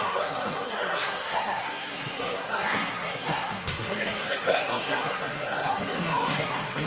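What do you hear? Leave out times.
Many children's voices chattering and calling over one another in a gymnasium, with balls thudding and bouncing on the hardwood floor.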